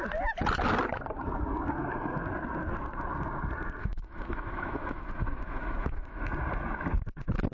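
Muffled underwater sound from a camera submerged in a swimming pool. It begins with a splash about a second in as the camera goes under, then steady bubbling and gurgling, with a few sharp splashes near the end.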